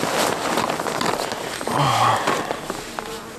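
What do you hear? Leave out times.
Rustling of a nylon sleeping bag and air sleeping mat as a person shifts and sits up on them, with several sharp clicks.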